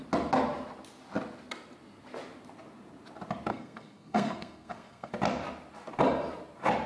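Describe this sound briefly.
Hand-pushed carving chisel cutting into soft wood pulp ornament: a series of irregular sharp cutting clicks and knocks.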